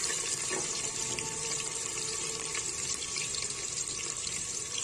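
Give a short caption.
Sliced onions sizzling as they fry in hot oil in an aluminium pressure cooker: a steady, bright hiss that fades a little as it goes on.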